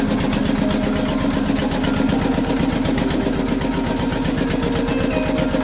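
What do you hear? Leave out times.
A small wooden fishing boat's engine running steadily, with an even, rapid beat.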